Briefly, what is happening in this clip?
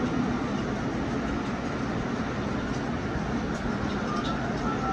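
Film soundtrack playing from a television: the steady engine and road noise of a car being driven.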